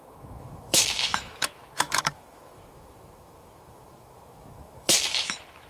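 Two shots about four seconds apart from a Steyr Zephyr II bolt-action rimfire rifle in 17 HMR fitted with a sound moderator: each a sharp supersonic crack, followed by quick metallic clicks as the bolt is worked to chamber the next round.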